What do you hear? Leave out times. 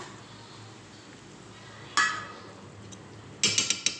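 A spatula knocking and scraping against a wok of fish simmering in tomato sauce, over a steady hiss of simmering.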